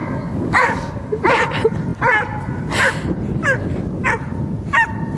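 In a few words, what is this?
dog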